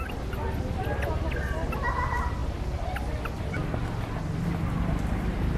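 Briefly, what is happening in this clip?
Macaque calls.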